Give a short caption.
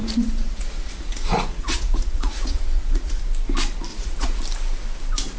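Latex-gloved hands and a bottle handled over a freshly shaved head while aftershave is applied: irregular soft clicks, taps and crackles.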